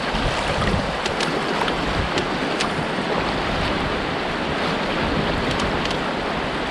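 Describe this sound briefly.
River current rushing and splashing around a moving open canoe, with wind buffeting the microphone in gusts.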